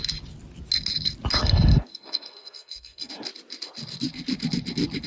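Metal bracelet scraped on a jewelry testing stone to leave a streak for acid testing: a short, faint rubbing scrape among a few light clicks of handling.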